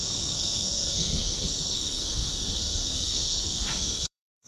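Insect chorus: a steady, high drone of many calling insects over a low rumble. It cuts to silence for a moment near the end and comes back higher and narrower.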